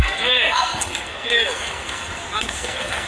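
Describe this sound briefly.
Sneaker squeaks on a wooden gym floor and sharp knocks and a thud from a sports chanbara bout, over the general hubbub of voices in a large hall.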